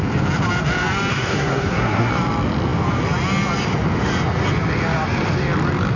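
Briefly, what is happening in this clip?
Massed off-road motorcycle engines, many dirt bikes running at once in a loud, continuous drone.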